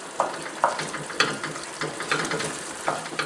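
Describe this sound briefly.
Wooden spatula stirring a thick pav bhaji vegetable mash in an enamelled pot, with irregular scrapes and taps against the pot, over a steady sizzle as the butter is stirred in.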